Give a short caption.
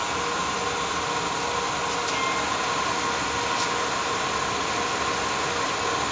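A 1943 Monarch 10EE lathe, with its generator-type drive, running with a steady machine hum and whine.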